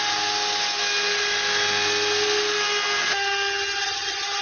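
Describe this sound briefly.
Router spindle of a Mostly Printed CNC milling aluminium with an end mill, a steady high whine with many overtones.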